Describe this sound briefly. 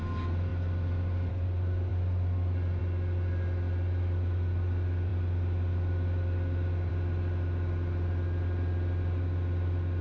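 Kioti RX7320 tractor's four-cylinder turbo diesel engine running steadily, a loud low drone heard from inside the closed cab as the front loader works against a brush pile.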